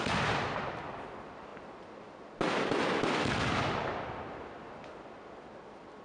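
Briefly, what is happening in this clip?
Fireworks display heard at close range.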